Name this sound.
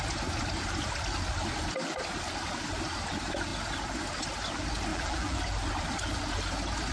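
stream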